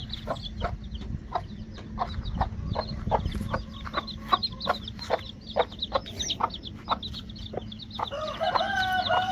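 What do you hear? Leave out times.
Desi hen clucking over and over while her small chicks peep in high thin chirps.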